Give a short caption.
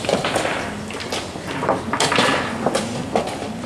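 Irregular sharp clicks and taps of wooden chess pieces being set down and chess clock buttons being pressed at several blitz games in the same room.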